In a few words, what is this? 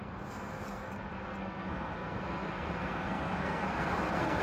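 fire truck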